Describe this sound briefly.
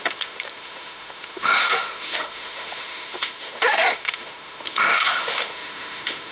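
Socket wrench tightening a new upstream oxygen sensor into the exhaust pipe, the final snugging after hand-tightening.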